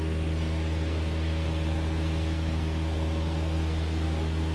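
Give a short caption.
Cessna 172's piston engine and propeller droning steadily in level flight, heard from inside the cabin as a constant low hum with a haze of airflow noise above it.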